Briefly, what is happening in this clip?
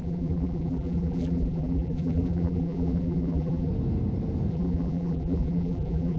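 Cabin noise of an Airbus A320 with sharklets on approach, heard from a window seat over the wing: a loud, steady rush of airflow and engine.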